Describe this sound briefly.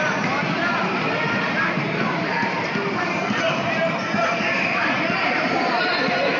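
A basketball dribbling on a hardwood gym floor during a youth game, with running feet and shouting voices in a large, echoing hall.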